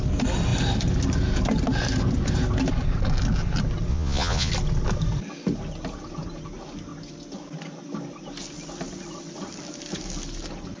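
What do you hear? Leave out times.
Cast net of bait fish being hauled in and emptied into a boat's livewell: splashing water and scattered clicks and knocks over a low steady rumble.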